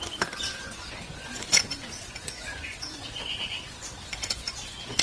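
Scattered metallic clicks and clinks of tools and steering-rack parts being handled, with one sharp knock about one and a half seconds in and a quick run of clicks near the end.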